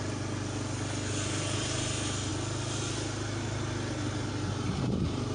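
Motorcycle engine running steadily while riding, with road and wind noise; wind starts buffeting the microphone about four and a half seconds in.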